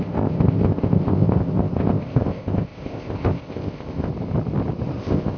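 Wind buffeting the microphone of a Yamaha NMAX 155 scooter riding at about 40 km/h, with the scooter's engine running under the rush of air.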